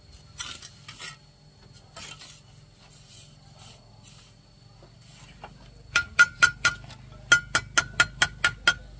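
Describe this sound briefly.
Masonry hand-tool work.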